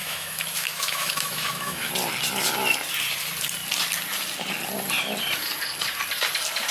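Several cats eating fish and rice off a plate, chewing with scattered sharp crunches and clicks.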